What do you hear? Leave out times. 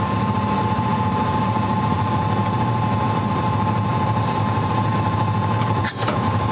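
Cab sound of a BB 17000 electric locomotive: its electrical equipment runs with a steady low hum and a high whine.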